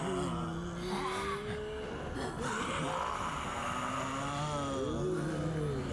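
Eerie suspense soundscape: drawn-out moaning tones that hold, then glide and waver in pitch, over a rough steady rumble.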